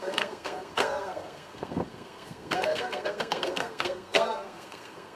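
Men's voices talking to one another in short, lively exchanges, busiest about halfway through.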